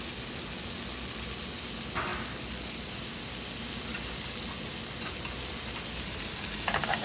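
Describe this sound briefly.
Chickpea curry sizzling steadily in a frying pan.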